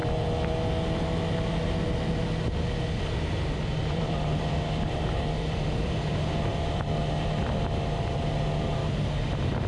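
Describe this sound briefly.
Yamaha YZF-R6 inline-four engine running steadily at cruising revs.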